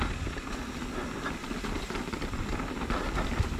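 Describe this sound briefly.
Mountain bike rolling down a dirt trail: wind noise on the camera microphone over tyre and trail noise, swelling and easing with speed.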